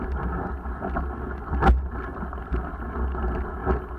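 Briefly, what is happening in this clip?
Mountain bike ridden over a rough dirt trail, heard through a bike-mounted action camera: a steady low rumble of wind and tyres on gravel.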